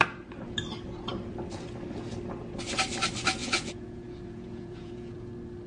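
A few sharp clinks of a glass food container and its lid against a ceramic plate and table. Then, about two and a half seconds in, roughly a second of rapid scraping strokes as marinara sauce is scraped out of the glass container onto the plate, followed by a steady low hum.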